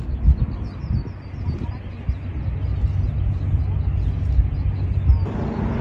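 Small birds chirping, many short high calls over a low outdoor rumble with a few soft low thumps. Near the end the background noise rises suddenly and a low steady hum comes in.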